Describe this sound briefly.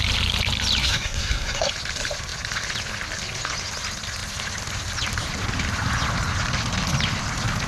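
Marinated chicken 65 pieces deep-frying in hot oil in a kadai, a steady sizzle with crackling, as the fully cooked pieces are lifted out with a perforated skimmer.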